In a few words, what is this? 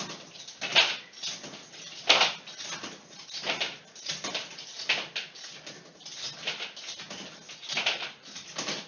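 breathing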